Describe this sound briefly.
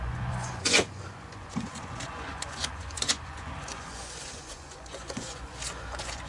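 Handling noise of duct tape and a corrugated plastic vacuum-cleaner hose as tape strips are peeled and pressed around the hose's joint with a hair dryer. It is a run of rustling and crinkling with scattered clicks and knocks.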